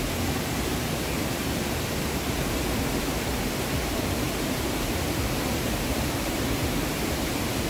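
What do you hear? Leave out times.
Loud, steady rush of falling water from a waterfall.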